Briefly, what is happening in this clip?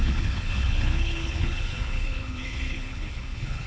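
Can-Am Spyder three-wheeled motorcycle under way, its engine and road noise running steadily.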